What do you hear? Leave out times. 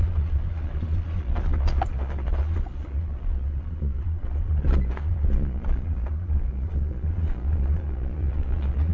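2004 Range Rover HSE driving along a dirt trail: a steady low rumble of tyres on the dirt and the engine, with scattered knocks and rattles over the bumps.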